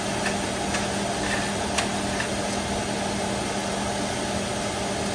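Steady mechanical hum with a few faint scattered ticks.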